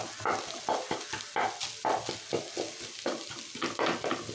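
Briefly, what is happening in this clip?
Wooden spatula scraping and knocking against a non-stick wok in irregular strokes as cooked rice and scrambled egg are stirred together. A faint steady sizzle of frying runs underneath.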